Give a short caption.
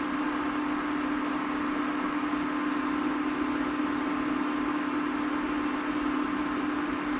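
Steady hum of a running appliance, one low tone over a light hiss that never changes.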